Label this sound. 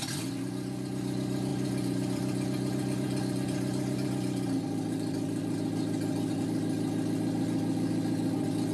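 car engine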